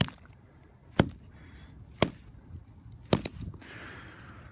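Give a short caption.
A hand-held rock pounding on pond ice to chip out an ice-fishing hole.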